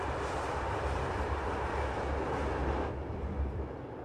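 Steady low rumble and running noise of a moving passenger train, heard from inside the carriage; the hiss above it thins out about three seconds in.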